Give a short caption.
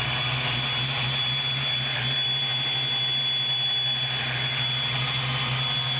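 Vortech-supercharged 306 ci Ford V8 (stroked Boss 302 block) idling steadily, with a constant high whine over the low engine hum.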